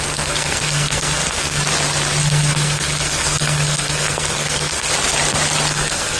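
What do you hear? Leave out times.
Steady rain with many irregular sharp ticks, over a steady low hum.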